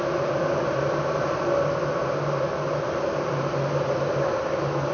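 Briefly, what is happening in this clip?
Z20500 double-deck electric train heard from inside the carriage while running at speed: a steady rumble of wheels on rail with a steady whine.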